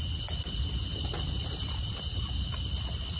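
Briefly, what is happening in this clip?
Night insects, crickets, chirring in a steady high chorus, over a low steady rumble.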